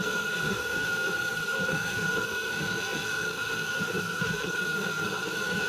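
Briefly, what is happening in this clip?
M3D Micro 3D printer running a print: its stepper motors warble and buzz in quickly shifting pitches as the print head traces the outline, over a steady high whine.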